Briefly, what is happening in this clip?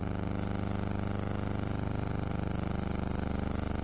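Steady droning hum with many even overtones, no speech.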